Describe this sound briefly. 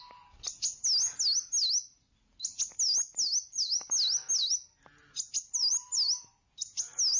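Purple-throated sunbird singing vigorously.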